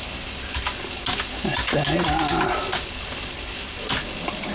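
Computer keyboard keys tapped one at a time in a slow, uneven rhythm as a command is typed.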